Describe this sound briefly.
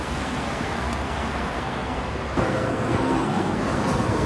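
Motorway traffic noise.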